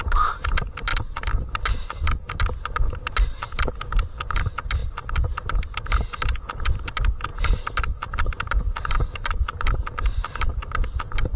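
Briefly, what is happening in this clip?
Footsteps of a trail runner climbing a steep mountain path: a steady run of footfalls and small knocks.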